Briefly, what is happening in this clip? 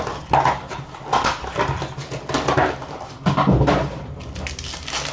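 Upper Deck hockey card box and its foil-wrapped packs being torn open and handled by hand: irregular crinkling, rustling and sharp tearing clicks.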